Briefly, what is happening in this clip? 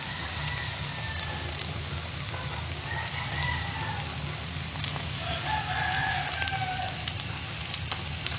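Egg and diced potato sizzling in a frying pan, a steady hiss with scattered sharp clicks from stirring, starting just after a brief break.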